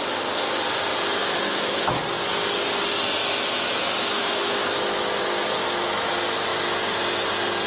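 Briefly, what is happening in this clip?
Wood-Mizer LT70 bandsaw sawmill running steadily, its diesel engine under load while the band blade cuts a board off a walnut log.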